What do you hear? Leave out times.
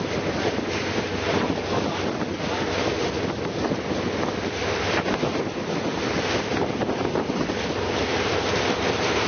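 Wind on the microphone and waves on the open sea, over the steady hum of a boat's engine.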